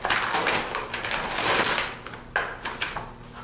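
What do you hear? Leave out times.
Paper handling.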